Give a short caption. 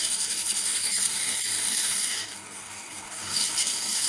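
Wood lathe turning a bowl from green ash, a heavy cutter ground from a drill bit shearing off long shavings.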